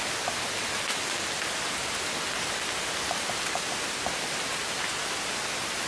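Steady hiss of light rain, with a few faint scattered taps, a cluster of them around the middle.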